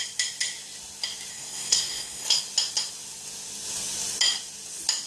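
A metal spoon clinks about a dozen times with a short ring as chopped carrot and bell pepper are scraped off a plate into a saucepan. Underneath, onion and garlic hiss as they sizzle in hot oil.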